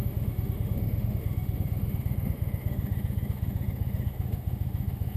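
Indian V-twin cruiser motorcycle running at a steady cruising speed, heard from the rider's seat: a steady low throb that neither rises nor falls in pitch.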